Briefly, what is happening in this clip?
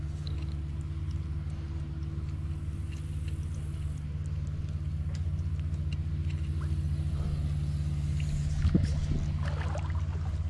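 A steady low mechanical hum made of several fixed, evenly spaced tones.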